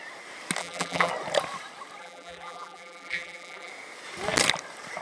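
Wave-pool water splashing and sloshing as waves break around the swimmers, with a few sharp splashes in the first second and a half and a loud splash about four and a half seconds in.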